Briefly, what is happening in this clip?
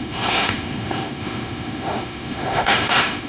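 Brief handling noises of a white ceramic serving plate being moved and set down on a wooden cutting board: a few short scrapes and rustles.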